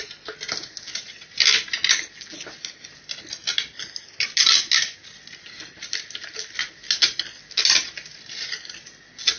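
Aluminium foil crinkling in irregular crisp bursts as it is pressed and folded against the inside of a glass jar, the loudest crackles coming about one, four and seven seconds in and thinning out near the end.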